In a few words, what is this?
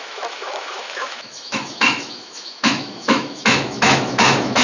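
hammer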